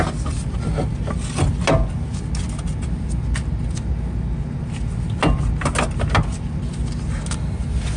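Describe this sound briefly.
Scattered metallic clicks and clinks as a front wheel hub bearing assembly and its brake dust shield are worked onto the drive-axle splines and against the steering knuckle.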